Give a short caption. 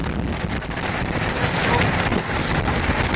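Steady rush of storm wind and rain beating on a moving car, with road noise, heard from inside the cabin.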